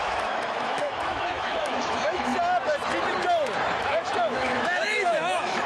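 Several men shouting and hollering excitedly at once in a football touchdown celebration, with no clear words, over the steady noise of a stadium crowd.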